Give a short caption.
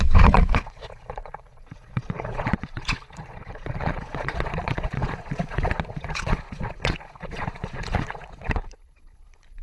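Water splashing and sloshing right at an action camera held at the surface by a swimmer moving through the water.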